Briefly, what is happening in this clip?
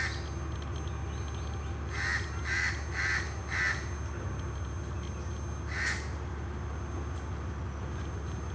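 Harsh bird calls, six in all: one.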